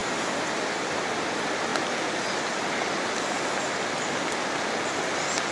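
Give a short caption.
Steady outdoor background hiss.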